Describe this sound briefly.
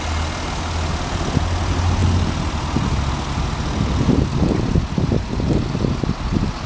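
A car engine idling steadily, a low hum.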